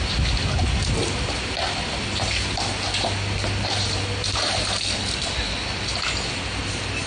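Llama pawing at the water in a tub with a front foot, splashing and knocking against the tub in separate strokes about a second apart.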